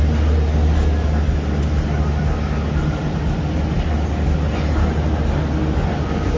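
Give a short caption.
Gondola lift station machinery running with a steady low hum as the cabins roll through the station.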